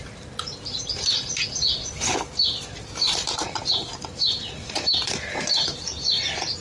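Small bird chirping over and over, with scattered clicks and rustles from handling a fabric webbing pouch and the airsoft magazines inside it.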